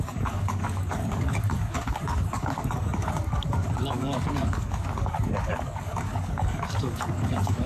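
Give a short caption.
A horse's hooves clip-clopping steadily as it pulls a carriage.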